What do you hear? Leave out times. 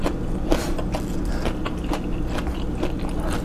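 Close-up eating sounds: a person chewing and biting noodle soup with braised chicken and fresh basil, full of small wet clicks and crunches.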